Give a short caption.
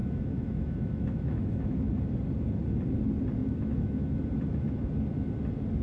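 Cabin noise of a Boeing 737-800 climbing after take-off: the steady low rumble of its CFM56 engines and the airflow past the fuselage, with a faint steady high whine above it.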